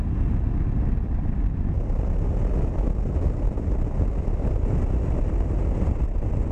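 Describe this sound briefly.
Steady rush of wind on the microphone while riding a 2019 KTM 790 Adventure at road speed, with its 799cc LC8c parallel-twin engine running underneath.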